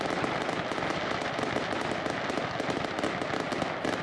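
Aerial fireworks display going off: a dense, unbroken run of many rapid sharp pops and cracks from shells bursting overhead.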